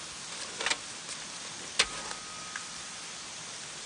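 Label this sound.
cup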